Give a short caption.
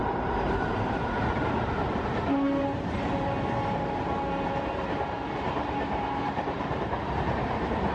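WAP-4 electric locomotive hauling a passenger express through at speed.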